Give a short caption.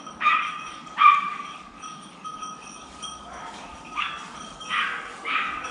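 Jagdterrier barking while hunting wild boar. About nine sharp barks come in two runs.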